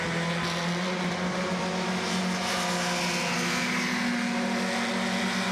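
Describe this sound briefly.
Historic racing car engines at race speed.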